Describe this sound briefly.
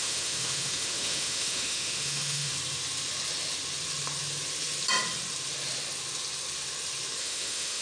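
Gravy sizzling in a hot aluminium pot as boiled basmati rice is spread over it with a slotted metal spatula, a steady hiss that slowly dies down as the rice covers the gravy.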